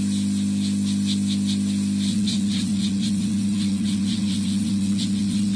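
Hot air rework gun blowing onto a phone circuit board: a steady blower hum and hiss of air, with irregular crackling as the flux paste on the board heats.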